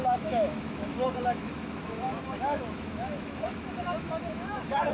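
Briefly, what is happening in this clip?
Men's voices talking and calling out across an open ground, distant and indistinct, over a steady low background hum.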